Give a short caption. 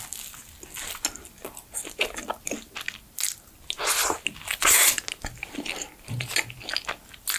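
Close-miked biting and chewing of a chocolate-coated, milk-cream-filled croissant: crisp crunching and crackling of the flaky pastry and its chocolate shell.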